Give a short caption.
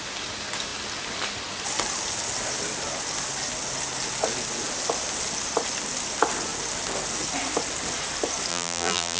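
A large knife chops raw pork intestines on a wooden cutting board.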